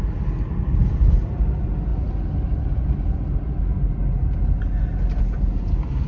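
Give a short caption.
A car driving, heard from inside the cabin: a steady low road and engine rumble.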